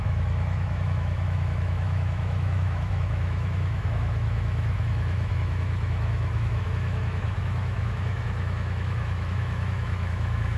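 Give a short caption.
A 2021 Triumph Rocket III GT's 2458cc water-cooled three-cylinder engine idling steadily.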